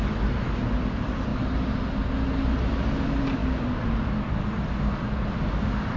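Steady city road traffic: cars and buses running past on a wide road, a low even rumble with a faint engine hum drifting slightly in pitch.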